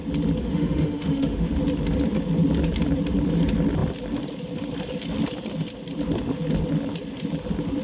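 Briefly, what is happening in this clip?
Steady road noise from a road bicycle at speed on asphalt: wind rushing over the mounted camera's microphone with tyre roar.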